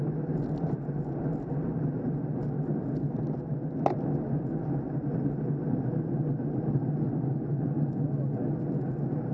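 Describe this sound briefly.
Steady wind and road noise from riding a road bicycle uphill in a pack.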